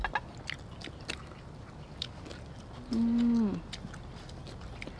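People eating: chewing and biting mouth sounds with sharp clicks, mostly in the first second and a half. About three seconds in comes a hummed 'mmm' of enjoyment, held for under a second and dropping in pitch at the end.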